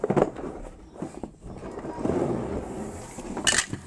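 Hard plastic toy pipes and connector pieces rattling and knocking as they are handled and set down on a wooden floor, with rustling in between and one sharp clack near the end.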